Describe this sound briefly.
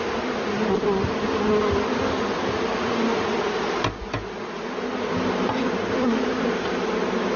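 A dense honey bee colony buzzing steadily as its comb is cut out, a low drone that wavers slightly in pitch.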